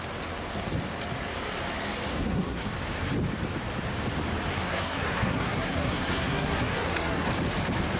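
Road traffic passing a level crossing: the tyre and engine noise of cars, slowly building in level as vehicles approach, with wind rumbling on the microphone.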